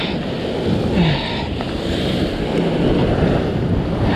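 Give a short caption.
Ocean swell washing and breaking against the rock ledge below, with wind buffeting the microphone. A few short, louder sounds stand out over the surf.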